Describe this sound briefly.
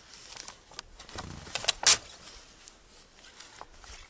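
Crinkling of a vinyl sticker's backing paper and scattered light clicks and taps as a flame decal is peeled and pressed onto a car door.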